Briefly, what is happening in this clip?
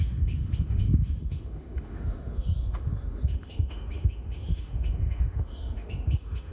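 A songbird calling in three runs of quick, evenly repeated high notes, over a loud, uneven low rumble on the microphone.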